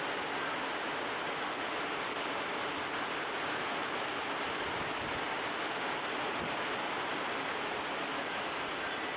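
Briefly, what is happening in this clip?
Steady outdoor background hiss with no distinct sound standing out.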